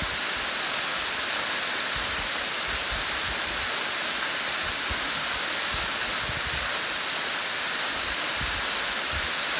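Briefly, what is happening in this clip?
Waterfall pouring down a rock face into a pool, a steady rushing hiss of falling water, with short low thumps of wind buffeting the microphone scattered throughout.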